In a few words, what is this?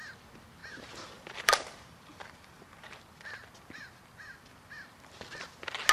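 softball bat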